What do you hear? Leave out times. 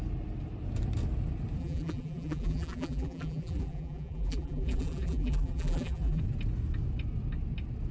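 Truck engine and road noise heard inside the cab while driving: a steady low rumble with scattered rattles.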